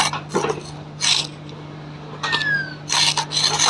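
A small plastic trowel scraping and digging into dry, gravelly soil: several short scrapes, coming closer together near the end.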